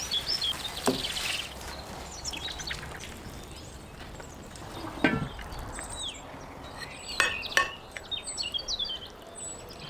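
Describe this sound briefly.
Small birds chirping on and off, with a few sharp clinks and knocks of cookware.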